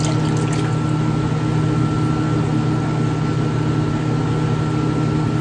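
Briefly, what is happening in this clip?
Chicken and shrimp sizzling in a non-stick wok.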